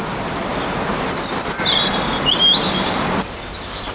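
Outdoor ambience: a steady background hiss with a few brief, high songbird chirps in the middle. The hiss drops away suddenly near the end.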